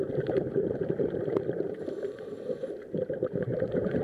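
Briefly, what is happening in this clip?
A scuba diver breathing through a regulator, heard underwater.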